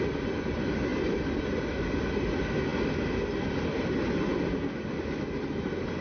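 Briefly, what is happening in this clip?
Freight train of loaded open hopper cars rolling past close by: a steady heavy rumble with the clickety-clack of steel wheels over the rail joints.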